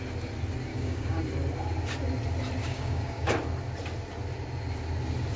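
A steady low rumble, with a few sharp metallic clinks against a large aluminium cooking pot as raw beef is mixed in it by hand; the loudest clink comes a little past halfway.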